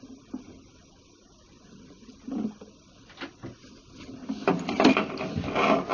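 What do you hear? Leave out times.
Sewer inspection camera and its push cable being fed into a drain line over a steady low hum.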